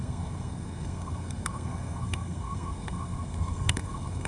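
Horse trotting on arena sand, its hoofbeats coming through as scattered sharp ticks that grow more frequent near the end as it comes close, over a steady low rumble.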